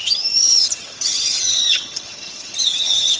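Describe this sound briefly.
Birds calling: faint wavy chirps throughout.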